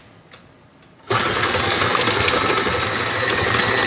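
A couple of faint clicks, then a KitchenAid stand mixer fitted with a beater blade attachment switches on about a second in and runs steadily, mixing eggs into creamed butter and sugar.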